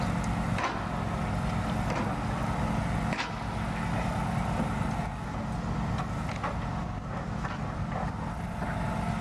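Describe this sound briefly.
A heavy engine running steadily, a low drone under everything.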